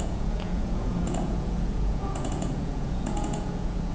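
Computer keyboard typing: small clusters of a few keystrokes about once a second, over a low steady hum.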